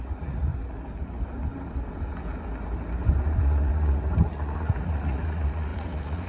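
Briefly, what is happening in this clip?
Vintage Leyland single-deck bus's diesel engine running as the bus pulls slowly across open tarmac and turns toward the microphone, with wind buffeting the microphone in gusts.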